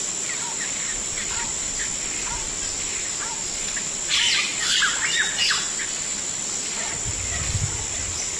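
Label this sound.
birds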